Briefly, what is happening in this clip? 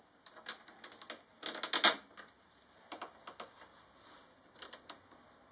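Ratchet spanner clicking as it tightens the bolt holding the exhaust end can to its hanger bracket.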